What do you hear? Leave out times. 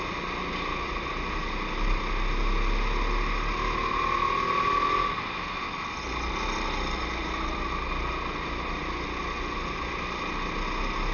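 Racing go-kart engine heard from on board.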